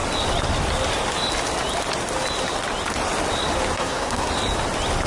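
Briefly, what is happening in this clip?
Steady rain pattering on tent canvas, with scattered drips tapping.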